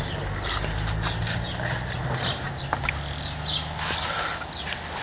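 Irregular footsteps and knocks of handling on a handheld camera, over a steady low rumble.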